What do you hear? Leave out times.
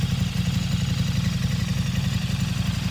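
KTM 1290 Super Duke R's 1301 cc V-twin engine idling steadily with a low exhaust note.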